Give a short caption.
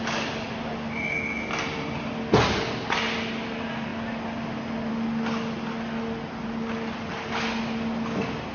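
Inline roller hockey play: sharp clacks and knocks of sticks striking the puck and the puck hitting the boards.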